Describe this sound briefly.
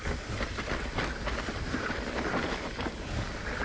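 Mountain bike riding down a dirt trail covered in dry leaves: tyres rolling and crunching over the ground, with constant rattling and knocking from the bike as it runs over bumps and roots, over a low rumble of wind on the microphone.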